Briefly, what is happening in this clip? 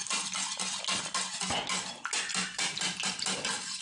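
Wire balloon whisk beating a liquid egg-and-milk custard mixture in a metal bowl, its wires clicking rapidly against the bowl's sides.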